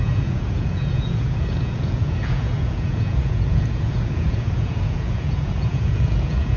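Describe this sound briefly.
Outdoor ambience dominated by a steady low rumble.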